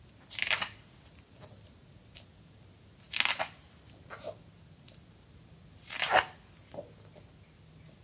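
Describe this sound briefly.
Pages of a hardcover photobook printed on heavy coated paper being turned by hand.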